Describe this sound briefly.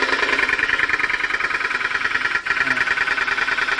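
Demonstration recording of a moving-coil loudspeaker whose voice coil strikes the backplate on every cycle of the test signal, played back in the room.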